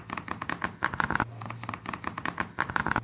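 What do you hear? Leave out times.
A looped sound texture of rapid clicking and pattering.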